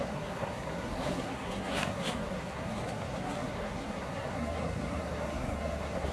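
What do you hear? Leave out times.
A vehicle engine idling steadily.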